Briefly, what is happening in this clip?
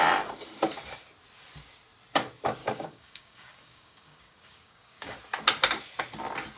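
Plastic clicks and clatter from a Play-Doh Burger Builder extruder being handled: the sliding shape strip and the red press lever knocking as they are moved and pushed.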